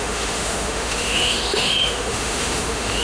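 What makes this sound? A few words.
insect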